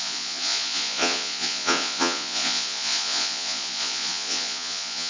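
Green beans sizzling in hot olive oil in a stainless steel skillet while being stirred with a spatula, which clicks and scrapes against the pan a few times in the first couple of seconds.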